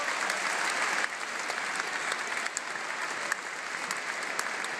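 Large stadium crowd applauding, a steady wash of clapping that eases slightly after about a second.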